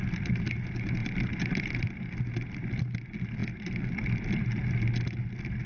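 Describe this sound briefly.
Mountain bike ridden over a grass and dirt trail: a steady low rumble of tyres and wind on the microphone, with a few sharp clicks and knocks from the bike.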